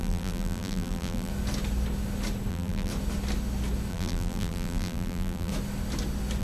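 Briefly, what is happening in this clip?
Printer running through a print job: a steady low hum with many scattered clicks.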